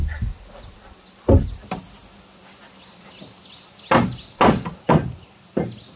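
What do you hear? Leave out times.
Irregular, sharp wooden knocks and thuds as heavy wooden boards are handled and set against the timber posts of a house frame, sometimes two or three in quick succession.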